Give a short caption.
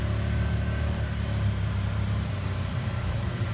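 Off-road vehicle engine running steadily as it drives along a bumpy dirt trail.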